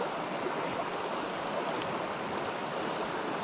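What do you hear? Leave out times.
Shallow mountain creek running over rocks: a steady, even rush of riffling water.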